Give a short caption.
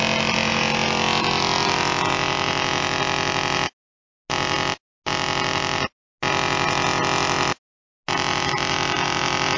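Half-bridge solid state Tesla coil arcing, a loud steady buzz whose pitch is set by the interrupter. After a long continuous run it is switched on and off in four short bursts.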